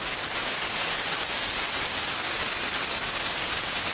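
Steady hiss of a camera microphone's recording noise, even and unchanging, with no other sound.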